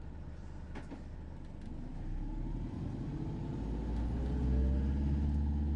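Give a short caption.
Volvo B5LH hybrid double-decker bus heard from inside the lower deck while under way, its engine and drivetrain droning with pitch that rises and falls.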